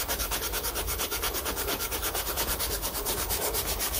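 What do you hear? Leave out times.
Green abrasive scouring pad scrubbed back and forth over a metal lathe's bed ways, a faint rasping hiss with each stroke, working off leftover rust.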